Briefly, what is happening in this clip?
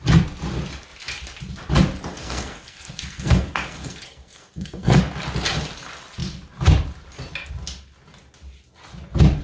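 Stucco being broken and pried off a wall with hand tools.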